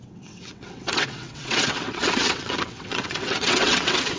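Paper takeout bag and food packaging crinkling and rustling as it is rummaged through, in search of a barbecue sauce cup. The sound starts about half a second in, with a louder rustle just before the end.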